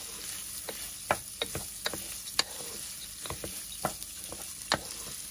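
Rice and orzo toasting in butter in a nonstick pot, sizzling steadily, while a wooden spoon stirs it, giving sharp irregular scrapes and taps against the pot. This is the dry-toasting stage of a Turkish rice pilaf before the water goes in.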